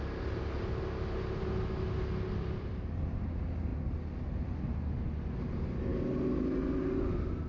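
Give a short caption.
Motorcycle engine running at road speed with wind and road noise, heard from a camera mounted on the bike.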